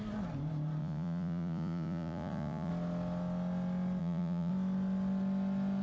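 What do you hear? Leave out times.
Ford Escort Mk2 RS2000's four-cylinder engine pulling hard, heard from inside the cabin.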